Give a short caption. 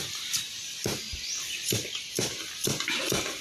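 Machete chopping into a bamboo pole.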